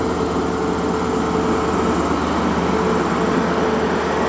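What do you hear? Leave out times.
Class 43 HST power car diesel engines running at a station platform.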